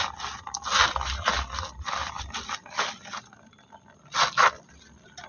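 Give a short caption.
Hands rubbing and pressing a wet cloth sheet flat inside a plastic bucket water filter, making irregular scraping and crunching strokes.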